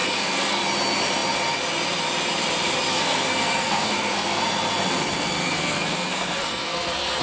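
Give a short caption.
Table saw running and ripping a wooden board along the fence.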